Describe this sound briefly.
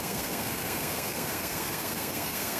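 Steady rushing of waterfalls and cascades.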